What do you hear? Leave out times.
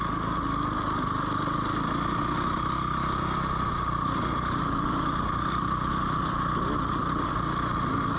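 Dirt bike engine running steadily under way on a trail ride, holding a fairly even pitch and level with no big revs or stops.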